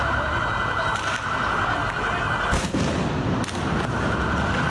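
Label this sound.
stun grenade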